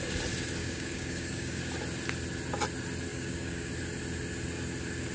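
Steady machine hum, with two light clicks between two and three seconds in.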